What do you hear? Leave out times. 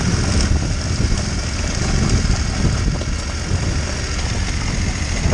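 Adventure motorcycle engine running steadily under way on a gravel track, heard from the bike's own camera, with wind rushing over the microphone.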